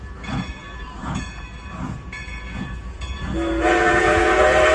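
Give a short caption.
Steam locomotive working.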